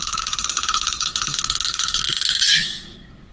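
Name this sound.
comb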